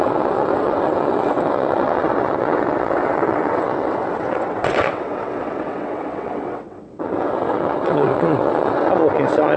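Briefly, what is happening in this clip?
Gas blowtorch flame running steadily as it heats an aluminium housing to flow solder into a bushing's threads.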